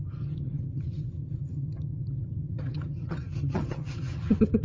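Soft rustles and light knocks of a Ragdoll cat biting and batting a cloth catnip banana toy on carpet, over a steady low hum. Near the end comes a quick run of short, low pulses.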